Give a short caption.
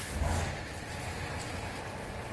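A low, steady rumble of outdoor background noise.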